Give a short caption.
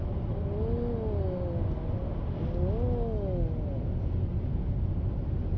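A steady, loud low rumble, heaviest in the bass.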